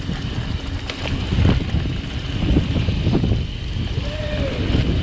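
Mountain bike rolling fast down a dirt singletrack: tyre rumble and wind buffeting the microphone, with the bike rattling and knocking over bumps in the trail.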